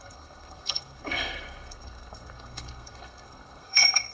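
A fork working cream cheese out of a bowl: a soft click and a brief scrape, then a sharp, ringing clink of metal on the bowl near the end.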